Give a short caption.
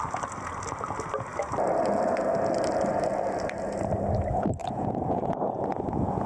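Water noise on a diving camera's housing, a dense sloshing rush full of small clicks, with a steady low hum underneath.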